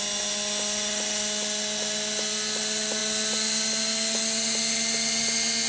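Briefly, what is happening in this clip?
Kyosho Caliber 30 nitro RC helicopter's two-stroke glow engine running steadily on the ground, with the main and tail rotors spinning. Its pitch rises slowly as the rotor spools up.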